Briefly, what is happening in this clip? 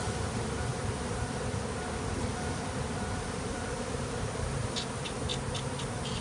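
Steady buzzing of a mass of honey bees around an open hive box.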